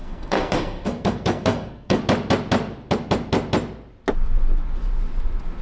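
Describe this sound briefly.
Bursts of rapid, light tool tapping during work on a sword's hilt fittings.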